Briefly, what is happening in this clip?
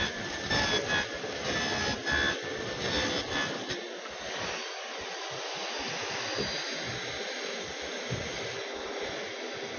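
An 8 1/4-inch circular saw runs with a steady whine as it cuts through an insulated concrete form block, slicing the expanded polystyrene foam and its plastic webs.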